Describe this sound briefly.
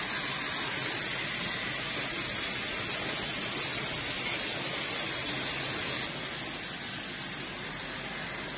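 Steady hiss of water spraying, mixed with the running machinery of a rotary PET bottle rinsing and filling machine.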